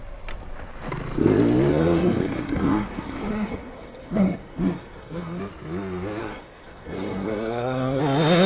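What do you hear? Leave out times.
Small two-stroke dirt bike engine, a KTM 65, revving up and down under way with short throttle blips.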